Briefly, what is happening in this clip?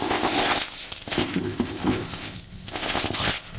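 Tangled necklaces being handled and pulled apart: irregular rustling and crinkling with scattered small clicks.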